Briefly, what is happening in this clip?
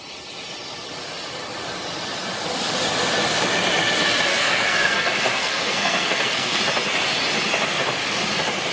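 JR Freight container train hauled by an EF210 electric locomotive approaching and running past at speed.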